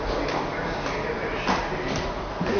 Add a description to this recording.
at the security post of the House of Lithuanian Parliament